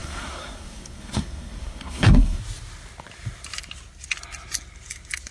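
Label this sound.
car keys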